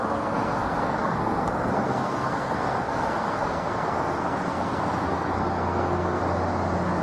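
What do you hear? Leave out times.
Steady roar of a departing British Airways Boeing 747-400's four jet engines as it climbs out.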